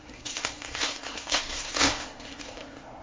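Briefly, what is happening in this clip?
Foil wrappers of Panini Donruss basketball card packs crinkling and tearing as they are ripped open by hand, in irregular bursts, with the cards handled and stacked between.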